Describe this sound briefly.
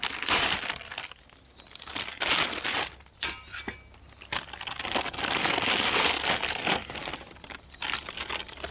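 Plastic food packaging crinkling and rustling as it is handled, in irregular spells with short pauses.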